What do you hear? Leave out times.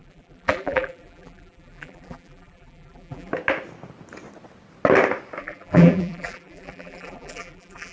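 Thin yufka pastry sheets crinkling and crackling as a silicone brush dabs sauce over them, in scattered bursts.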